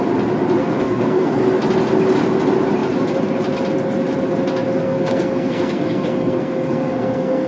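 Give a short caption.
Mercedes-Benz O405 city bus with its OM447H six-cylinder diesel and ZF 4HP500 four-speed automatic running under way: engine drone with steady gear whine and a few knocks.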